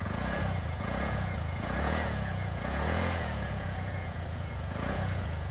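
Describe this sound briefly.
TVS Ntorq 125 scooter's 124.8 cc single-cylinder four-stroke fuel-injected engine, heard at the exhaust. It idles.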